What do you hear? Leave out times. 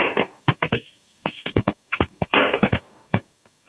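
Chalk drawing on a chalkboard: an irregular run of quick taps and short scratchy strokes as lines are drawn.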